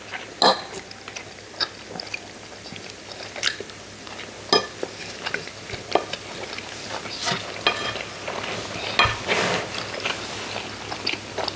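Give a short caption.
Close-miked eating: soft chewing, with wooden spoons scraping and tapping a plate in scattered sharp clicks.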